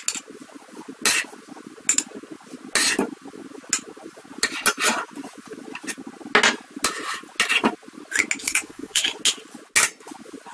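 Metal spoon clinking against a stainless steel pot and glass jars as whole figs in syrup are spooned out: a dozen or so scattered light clicks and taps.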